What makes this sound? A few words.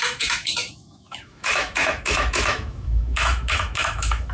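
mechanical keyboard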